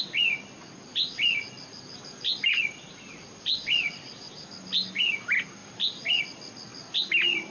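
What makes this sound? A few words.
bulbul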